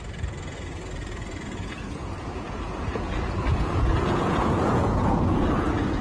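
A car approaching and passing close by, its tyre and engine noise swelling to a peak about five seconds in and then fading, over a steady low rumble.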